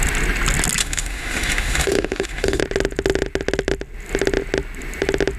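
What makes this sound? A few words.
camera tapping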